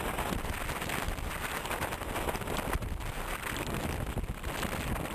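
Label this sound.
vehicle wind noise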